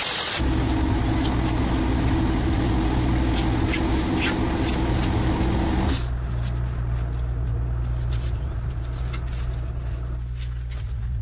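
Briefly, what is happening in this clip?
Spray gun hissing steadily as it sprays wood glue onto the scenery.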